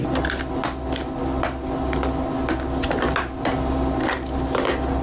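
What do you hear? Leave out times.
Spice containers on a cabinet shelf knocking and clicking against each other as a hand rummages through them and picks one out.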